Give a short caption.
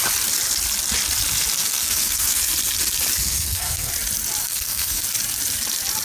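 Garden hose spraying a stream of water onto grass: a steady hiss of spray and splashing.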